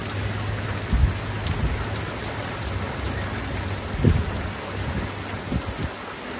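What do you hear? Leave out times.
Steady rain falling and pattering on surfaces.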